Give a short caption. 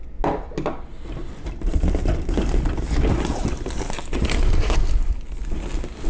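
Packaging of a boxed plastic miniatures kit being torn open and crinkled by hand.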